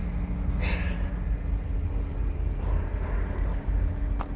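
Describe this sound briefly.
Mobile crane's engine running steadily while it holds a steel truss beam aloft, a low rumble with a steady hum.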